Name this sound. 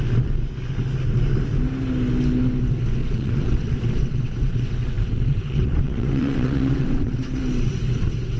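ATV engine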